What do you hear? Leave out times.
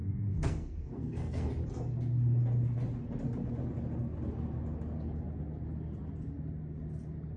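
Elevator arriving.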